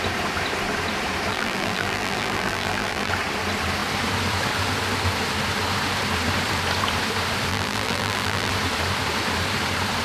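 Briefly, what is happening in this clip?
Steady rush of a shallow stream and a small waterfall running over rocks.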